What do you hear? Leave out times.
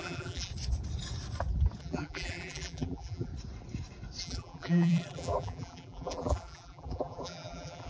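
Scattered metal knocks, clunks and scrapes as a heavy automatic transmission, resting on a trolley jack, is shifted and lined up against the engine.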